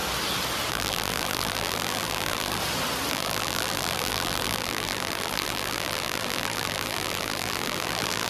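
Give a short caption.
Steady rain falling, an even hiss of many small drops that holds level throughout.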